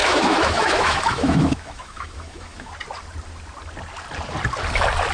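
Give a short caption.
Water rushing and splashing along the hull of a sailing trimaran under way, with swells of louder rushing.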